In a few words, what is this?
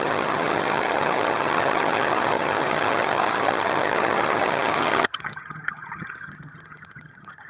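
water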